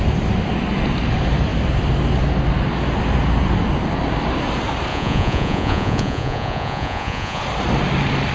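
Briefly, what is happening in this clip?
Steady rush of wind buffeting the microphone, over the hiss of bicycle tyres rolling on wet pavement.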